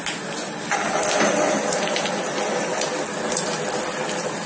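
A paneer-and-potato kofta ball deep-frying in hot mustard oil in a small pan: the sizzle starts about a second in as it goes into the oil and carries on as a steady hiss with scattered crackles.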